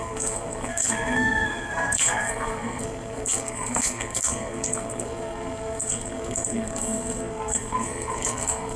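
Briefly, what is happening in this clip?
Wet chewing and lip-smacking clicks of a person eating soft braised pork hock and rice.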